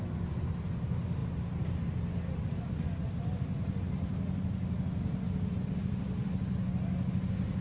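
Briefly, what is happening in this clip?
Steady low rumble of street traffic and running car engines.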